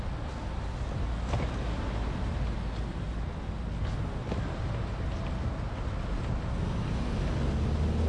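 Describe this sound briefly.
Steady rumble of city road traffic.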